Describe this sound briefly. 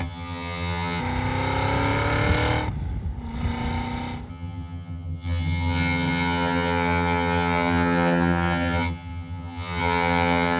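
Supercharged 6.2-litre V8 of a Cadillac CT5-V Blackwing accelerating hard, its exhaust note climbing in pitch over and over through a string of pulls. Each pull ends in a brief drop or break at a gear change or cut, with a couple of sharp cracks.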